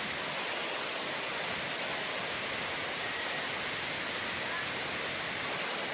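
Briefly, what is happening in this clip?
Tall waterfall falling into its plunge pool, heard close to the base: a loud, steady rush of water without a break.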